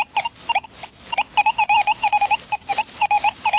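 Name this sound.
metal detector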